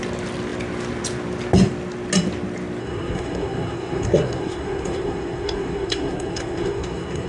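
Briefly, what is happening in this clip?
Dishes and cutlery knocking and clinking during a meal.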